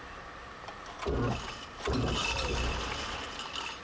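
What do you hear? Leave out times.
Metal lathe's chuck and spindle being jolted round in short bursts.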